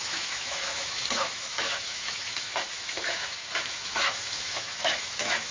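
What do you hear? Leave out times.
Sharp clinks and knocks of a utensil on metal.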